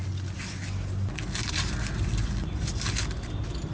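Dry onion skin crackling and scraping in short, irregular bursts as a red onion is trimmed and peeled by hand against an upright boti blade, over a low steady rumble.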